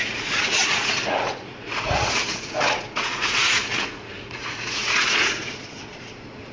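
Thin, shiny fabric of a fold-up shopping bag rustling and crinkling in irregular bursts as it is unfolded and smoothed flat by hand. It quiets down near the end.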